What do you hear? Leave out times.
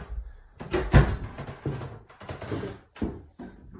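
Footsteps going down a flight of interior stairs.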